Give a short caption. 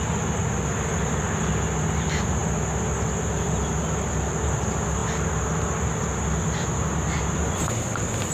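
Steady high-pitched insect chorus, a continuous shrill chirring that does not let up, over a faint low rumble with a few soft ticks.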